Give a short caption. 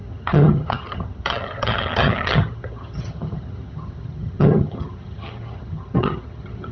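Irregular clicks, knocks and rustles of table-lamp parts being handled and fitted back together: a plastic base, a perforated metal shade and a glass bulb.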